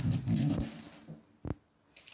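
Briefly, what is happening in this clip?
Baking paper crinkling and rustling in irregular bursts as it is pressed and creased around the base of a glass to shape a cupcake liner.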